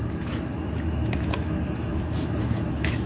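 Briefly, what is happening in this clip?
Small plastic clicks and light rattling of a Transformers Studio Series Blitzwing action figure's joints and panels being moved by hand during its transformation, over a steady low background hum.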